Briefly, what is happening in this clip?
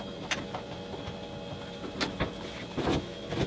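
Damp cloth rag wiping the painted metal control panel of a kitchen range with warm soapy water: faint rubbing with scattered light knocks and clicks.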